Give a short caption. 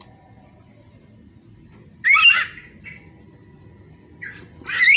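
Javan myna calling in bursts of rapid, harsh chattering notes with short pauses between them.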